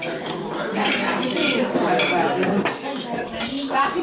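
A metal knife and serving spoon clicking and scraping against a ceramic platter as a soft dessert is cut and served, with several short clinks.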